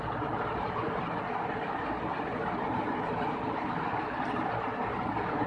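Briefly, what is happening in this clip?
Steady background noise: an even hum and hiss with no distinct events.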